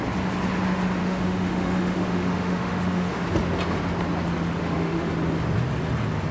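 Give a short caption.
A steady low mechanical hum over a rumbling wash of noise.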